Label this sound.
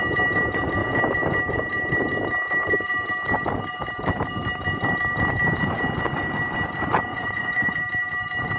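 level crossing bell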